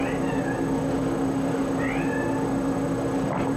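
A domestic cat meowing faintly twice: two short calls that fall in pitch, about two seconds apart. The cat yowls like this when it wants chicken skin.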